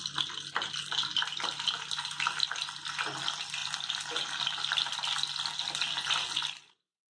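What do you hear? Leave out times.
Wet whole tomatoes sizzling in a hot non-stick kadai on a gas burner, a steady crackling hiss with a few soft knocks as each tomato is set into the pan.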